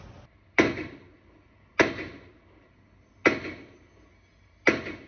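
Four sharp knocks, evenly spaced about a second and a half apart, each fading away quickly.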